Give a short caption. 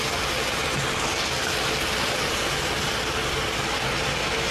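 Chopped onions and bell peppers frying in oil in a large pot: a steady sizzle.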